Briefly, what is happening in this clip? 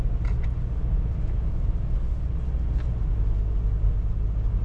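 Steady low rumble of engine and road noise inside the cab of a moving 31-foot motorhome, with a couple of faint clicks.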